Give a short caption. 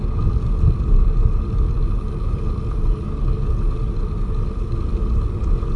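Wind rumbling on the microphone of a camera riding along on a moving bicycle, over a steady hum.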